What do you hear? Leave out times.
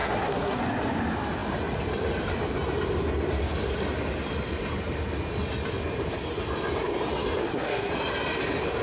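Long freight train rolling past at a level crossing, its wheels clacking over the rail joints in repeated bursts, over a steady rolling drone with a constant tone in it.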